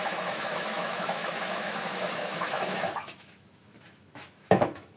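Kitchen tap running water into a pot at the sink, shut off about three seconds in. A sharp clunk comes about four and a half seconds in as the pot is set down on the counter, with a couple of lighter knocks around it.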